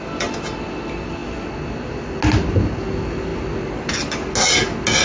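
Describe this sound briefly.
Kitchen utensils and cookware knocking and clinking a handful of times.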